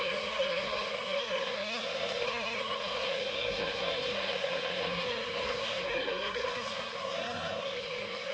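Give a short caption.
FPV quadcopter's brushless motors and propellers giving a steady high whine in flight. The pitch shifts with throttle.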